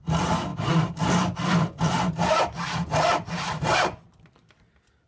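Hand saw crosscutting a wooden board: about a dozen quick back-and-forth strokes, roughly three a second, stopping about four seconds in.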